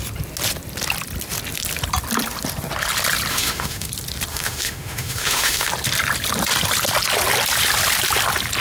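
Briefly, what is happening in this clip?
Hands sloshing and splashing through shallow muddy water, churning the mud in irregular strokes.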